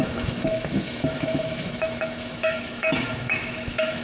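Apple chunks being scraped with a spoon off a ceramic plate into a stainless steel saucepan of hot butter: a string of light clinks and taps, each ringing briefly, over a faint sizzle.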